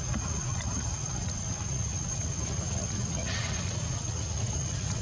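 Insects trilling steadily in one continuous high-pitched tone, over a faint low rumble. A brief soft rustle comes a little past halfway.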